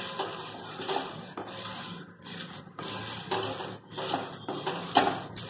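Wooden spatula stirring dry poha (flattened rice flakes) as they dry-roast in a metal pan, with repeated scraping strokes against the pan and the rustle of the flakes. The strokes stop about a second before the end.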